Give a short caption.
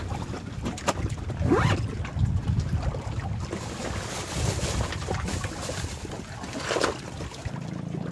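Choppy reservoir water lapping and splashing against a floating bamboo fishing platform, with gusts of wind on the microphone.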